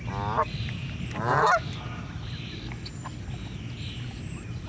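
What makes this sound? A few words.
goose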